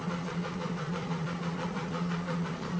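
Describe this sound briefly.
Steady low hum of background noise with faint scratching, as a marking tool is traced around a plastic disc on a piece of leather.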